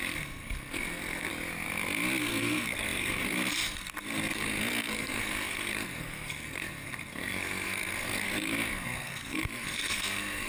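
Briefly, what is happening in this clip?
Dirt bike engine heard close up from on board, revving up and down over and over as the bike is ridden across sand dunes.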